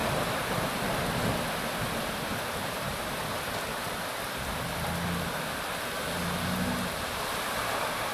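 Heavy downpour: a dense, even rushing hiss of rain. A low rumble swells briefly twice in the second half.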